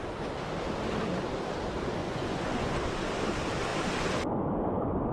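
Whitewater rapids rushing and churning around an inflatable kayak, with wind buffeting the camera microphone. About four seconds in, the sound abruptly turns duller as the higher hiss drops away.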